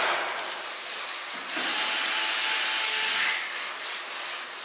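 A sharp metallic clink right at the start, then a few seconds of rubbing and scraping. This is hardware being handled at the screw terminals of a bank of large electrolytic capacitors with a cordless driver.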